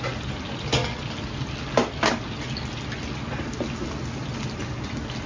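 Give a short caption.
Coated chicken wing pieces deep-frying in a wok of hot oil, a steady sizzle over a low hum.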